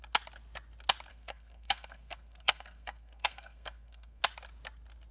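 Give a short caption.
Multi-pump pneumatic air rifle being pumped up.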